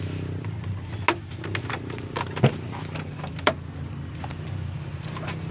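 Truck engine idling steadily, with several sharp clicks and knocks over it.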